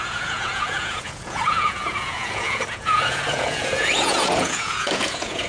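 Traxxas Rustler XL-5 RC truck's brushed electric motor whining as it drives, cutting in and out with the throttle and rising sharply about four seconds in. Two sharp knocks follow near the end.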